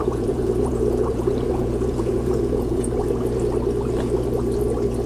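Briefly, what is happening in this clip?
Air-driven aquarium sponge filters bubbling.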